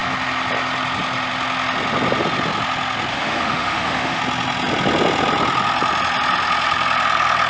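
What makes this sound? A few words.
tractor engine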